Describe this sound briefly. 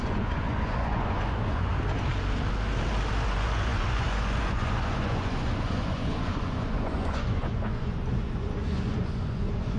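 Steady wind rush on a moving microphone mixed with road-traffic noise as vehicles go by on the road ahead, with a deep rumble underneath.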